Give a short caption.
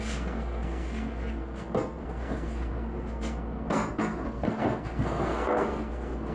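Hard plastic storage crates and their contents being handled and shifted on shelves: irregular knocks and clatters over a steady low hum.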